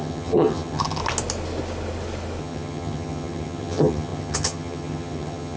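A few isolated key taps and clicks on a computer keyboard, the loudest about half a second in and another sharp one about four seconds in, over a faint low hum.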